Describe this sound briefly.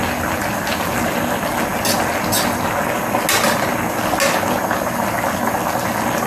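Spicy red braising sauce of kodari-jorim bubbling at a rapid boil in an uncovered stainless steel pan over high heat, a steady bubbling hiss as the liquid reduces. A few light clicks of a metal ladle against the pan are heard as sauce is spooned over the fish.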